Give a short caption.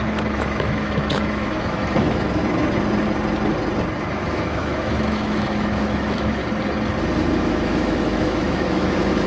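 A motorboat's engine running steadily as the boat sets off.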